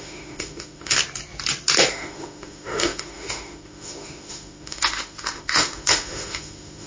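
Translucent plastic magnetic building tiles clicking and clacking as they are snapped together and set down, an irregular scattering of sharp clicks with a few close together about two seconds in and again around six seconds.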